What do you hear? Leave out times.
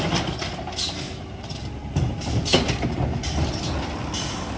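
Garbage truck's diesel engine running.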